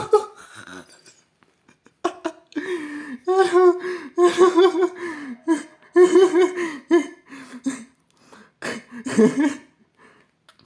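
A man laughing in a string of high-pitched, pulsing bursts with short breaks between them.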